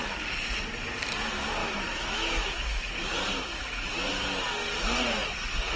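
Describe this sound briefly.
Kawasaki JS550 stand-up jet ski's two-stroke twin engine running at speed over choppy water.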